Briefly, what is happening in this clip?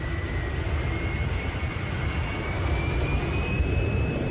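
Jet engine of a jet-powered pickup truck running loudly: a steady high turbine whine over a deep rumble.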